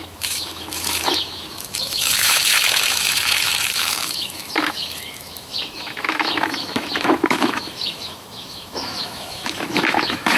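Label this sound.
pouring water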